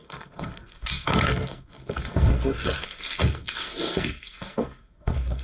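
Plastic-wrapped cardboard perfume box being cut open with a knife: irregular scraping and crinkling of the wrap, with the box knocking on the tabletop several times.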